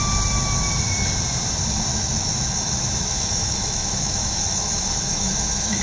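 Mercedes-Benz Citaro G articulated city bus heard from inside while driving: diesel engine and driveline running with road noise and a steady high hiss. A faint whistling tone fades out about a second in.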